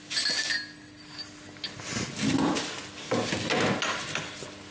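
Cut lengths of optical crystal glass clinking against each other as they are handled, in three short clusters of clinks.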